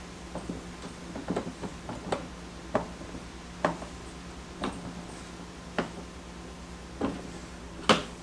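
Wrench tightening a bolt on a garden cart's steel handle bracket: short metallic clicks about once a second, the loudest near the end.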